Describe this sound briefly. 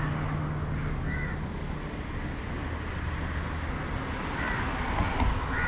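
Crows cawing in short repeated bursts, with outdoor traffic.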